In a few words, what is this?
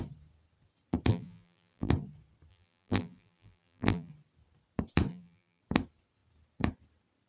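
punch needle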